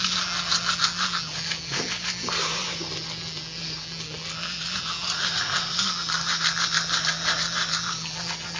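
Manual toothbrush scrubbing teeth through a mouthful of soap lather: quick, wet back-and-forth brushing strokes.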